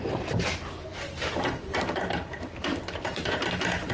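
Hard plastic engine-bay parts clicking and knocking as a gloved hand handles and seats them: irregular light clicks and taps.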